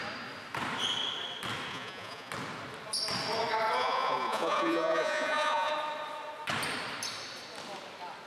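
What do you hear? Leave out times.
A basketball bouncing on a wooden gym floor, with players' voices echoing in a large hall.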